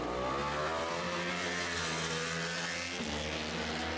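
Racing vehicles' engines running at speed along the circuit, loud and continuous, with the engine note falling in the first second as one goes past and changing again about three seconds in.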